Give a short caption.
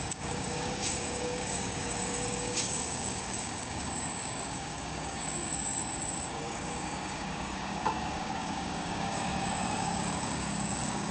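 Heavy diesel truck engine running under load as the UD Quester tractor unit pulls a loaded lowboy trailer slowly uphill, getting a little louder as it approaches.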